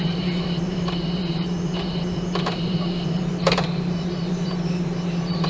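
Brushless outrunner motor on a prototype FOC controller, humming steadily with a high whine over it and giving a few sharp clicks as it jerks the big propeller without getting it spinning: a sensorless startup failing.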